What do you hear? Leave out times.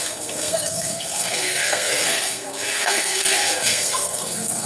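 Dishes being washed by hand at a stainless steel kitchen sink. A few clinks of glass and crockery come first.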